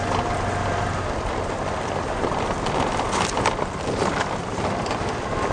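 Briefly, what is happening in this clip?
Side-by-side UTV driving along a rocky dirt trail: a steady low engine drone with tyres crackling over gravel.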